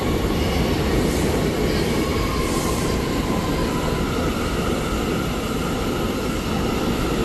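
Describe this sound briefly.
R179 subway train pulling into an underground station and slowing to a stop: a steady rumble with high whining tones that slide down in pitch as it slows.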